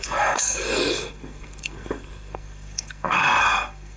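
A person slurping spicy sea snails, with two wet sucking slurps: a short one about half a second in and a louder one about three seconds in.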